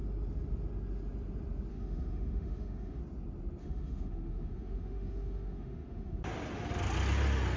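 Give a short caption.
Truck engine running at low speed, a steady low rumble heard from inside the cab.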